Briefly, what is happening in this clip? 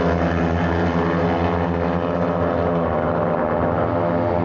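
A field of Kawasaki Ninja 300 race bikes, their parallel-twin engines held high in the revs, going past one after another. The engine notes rise and fall in pitch as each bike passes, with several loud close passes.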